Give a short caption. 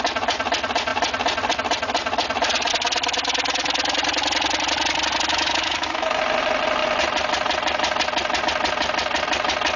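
Fairbanks-Morse Model 32D two-stroke stationary diesel engine running steadily with a fast, even exhaust beat.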